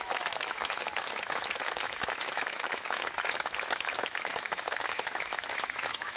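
Crowd of guests applauding: loud, dense, continuous clapping.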